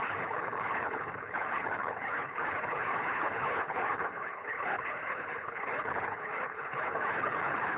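RC buggy driving over dirt and asphalt, heard through its own onboard camera: a steady rushing noise of tyres, drivetrain and wind, with no clear engine note.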